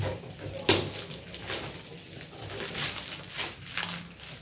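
Shiny metallic gift-wrapping paper crinkling and rustling as it is peeled off a cardboard box, with a sharp crackle about a second in and another near the end.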